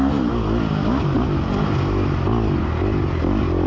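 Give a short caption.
Dirt bike engine revving hard and continuously under the rider's throttle, its pitch constantly rising and falling as it is ridden along a rough woods trail.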